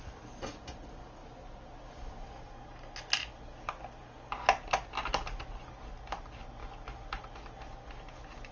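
Screwdriver turning small screws into a plastic alarm clock case: faint, irregular clicks and ticks of the bit and the plastic housing.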